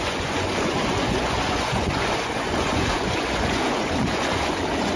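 Hydrotherapy pool jet station churning the water around a seated bather: steady rushing and splashing of water.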